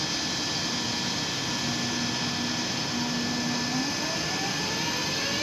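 ICE 3 electric high-speed train pulling away, its traction motors and converters whining over a steady rolling hum. A low steady tone sounds through the middle, then several whining tones rise in pitch together from about two-thirds of the way through as it gathers speed.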